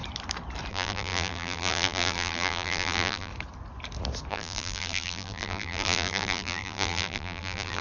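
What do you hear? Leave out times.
Mute swans and their cygnets dabbling and feeding at the water's edge: faint scattered splashing and bill-in-water sounds, with a few short bird calls.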